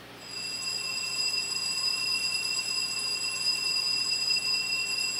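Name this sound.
altar bell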